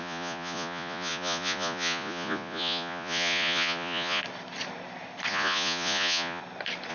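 Paper being handled by hand: soft rustling, then a quick run of small crinkling crackles about two-thirds of the way through and one more tick shortly after.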